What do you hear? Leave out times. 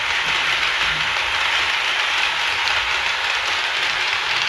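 HO-scale model train, an SBB Re 4/4 IV locomotive with its coaches, rolling along the track.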